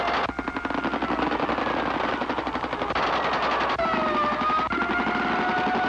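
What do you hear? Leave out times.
Rapid machine-gun fire in long bursts broken by short pauses, over a wailing siren-like tone that slides down and back up.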